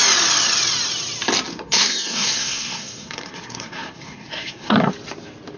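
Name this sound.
impact wrench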